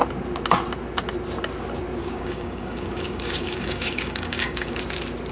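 Thin plastic stencil mask being handled: a sharp click less than a second in, then faint crinkling and light ticking that get busier in the second half.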